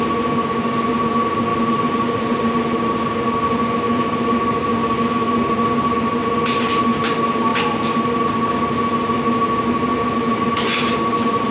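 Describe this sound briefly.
Steady mechanical hum holding several level tones.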